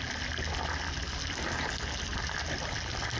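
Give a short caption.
Water trickling steadily, with irregular small clicks and taps over it and a low steady hum underneath.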